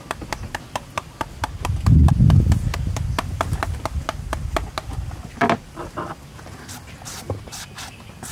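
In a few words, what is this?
papaya shredder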